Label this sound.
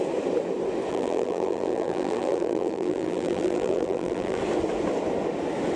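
steam locomotive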